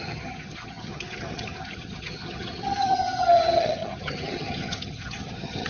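Basset hound puppies lapping and slurping mushy puppy food from a shared pan, with many small wet smacking clicks. About two and a half seconds in, one puppy gives a short falling whine, the loudest sound.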